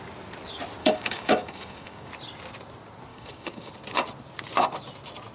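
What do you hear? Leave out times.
Sharp knocks and taps of a sheet-metal airbox panel being set and pressed into place in a truck's engine bay by hand.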